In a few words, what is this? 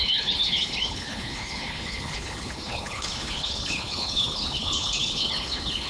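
birds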